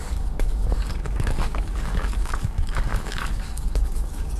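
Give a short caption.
Reformed gym chalk discs being handled in a bowl of loose powdered chalk: irregular soft knocks, scrapes and powdery crumbling as the discs are stacked, pressed together and broken apart by hand.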